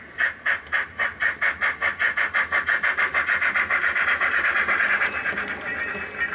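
Sound-decoder steam chuff from a model steam locomotive, the exhaust beats quickening from about three a second to about ten a second as the locomotive is throttled up and speeds away, then blurring together near the end.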